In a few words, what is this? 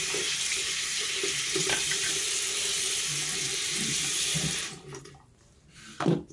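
water tap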